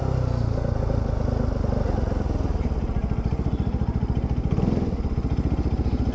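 Bajaj Pulsar RS200's single-cylinder engine running at idle through an aftermarket exhaust, with a steady rapid thumping beat as the bike creeps slowly. The engine note rises briefly about four and a half seconds in.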